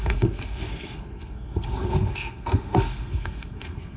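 Cardboard packaging of an Apple AirTag 4-pack being unfolded by hand: rustling of card and paper with a few light taps and knocks. The sharpest knock comes a little before three seconds in.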